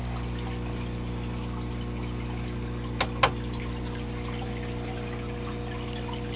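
Aquarium filter pump running with a steady hum and water moving, with two sharp clicks about three seconds in.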